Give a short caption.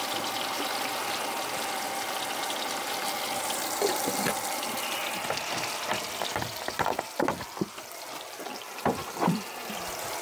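Cod fillets frying in olive oil in a cast iron skillet: a steady sizzle.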